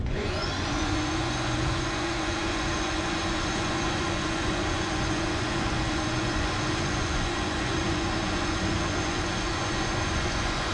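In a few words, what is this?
cordless drill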